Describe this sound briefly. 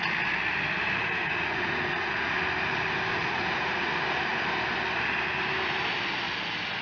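Massey Ferguson tractor diesel engines working hard under heavy load while one tractor tows another, stuck and hitched to a trailer, out of the mud.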